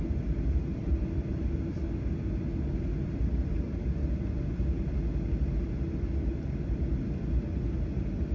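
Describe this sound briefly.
Cabin noise of a Boeing 737-800 taxiing, its CFM56-7B engines at idle: a steady low rumble with a faint hum.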